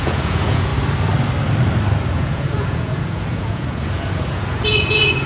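Honda SH Mode scooter engine idling steadily on its stand. A short high-pitched beep sounds near the end.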